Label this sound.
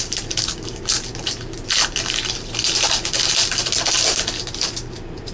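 foil wrapper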